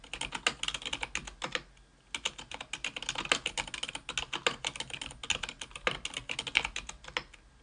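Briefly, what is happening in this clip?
Typing on a JetStorm mechanical keyboard with stock, unlubed Aqua Zilent 67 g silent tactile switches, an aluminium plate and GMK keycaps. Keys are pressed in fast continuous runs with a few short pauses.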